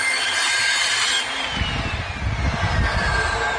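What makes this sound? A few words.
circular saw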